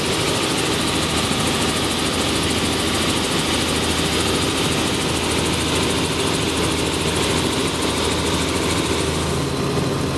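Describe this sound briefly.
Tour helicopter's rotor and engine noise, heard from on board: a loud, steady drone with low tones.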